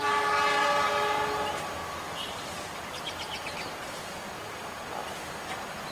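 Diesel locomotive horn sounding one blast of about a second and a half, the signal that the train is about to depart.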